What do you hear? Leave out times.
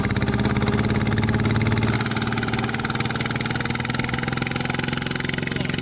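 Single-cylinder horizontal diesel engine of a Yanmar walking tractor running under load as it drives cage wheels through a flooded rice paddy, its speed rising and dipping now and then.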